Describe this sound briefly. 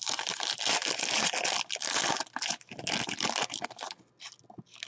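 Foil wrapper of a trading card pack being torn open and crinkled by hand: dense crackling and ripping.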